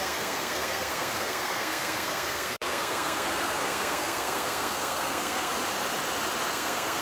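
Small waterfall splashing steadily from a rock ledge into a shallow pool: an even rush of falling water, with a momentary break about two and a half seconds in.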